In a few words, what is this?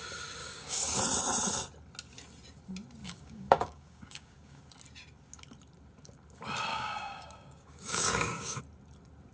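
slurping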